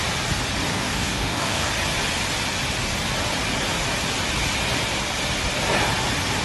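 Steady rushing noise of a heavy rainstorm with strong wind, even and unbroken throughout.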